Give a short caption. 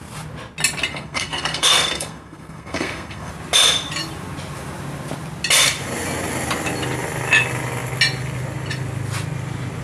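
Metal clinks and knocks of a wrench or bar working the side adjuster of a Mitsubishi Canter 125 differential, turned to set the ring-and-pinion.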